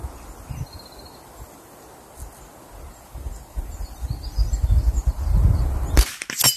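A single sharp crack of a Remington 597 .22 LR rifle firing, about six seconds in, with a weaker, shorter crack about half a second after it. Before the shot there is a low wind rumble on the microphone.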